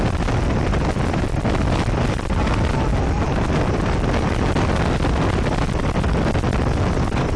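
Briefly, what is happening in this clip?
Loud, steady wind rush buffeting the microphone of a camera mounted on the outside of a moving car, with the car's road noise underneath.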